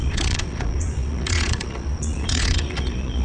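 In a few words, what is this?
torque wrench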